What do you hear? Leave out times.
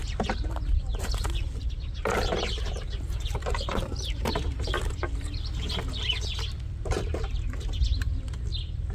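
Outdoor farmyard ambience: livestock bleating now and then among high bird chirps.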